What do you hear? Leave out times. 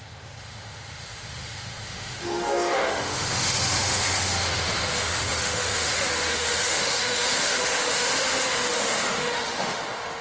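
Amtrak passenger train led by a GE Genesis diesel locomotive, its engine rumble growing louder as it approaches.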